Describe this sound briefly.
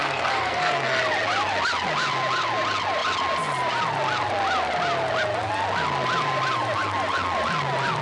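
Siren-effect hard-bass DJ track played loud through stacked horn loudspeakers.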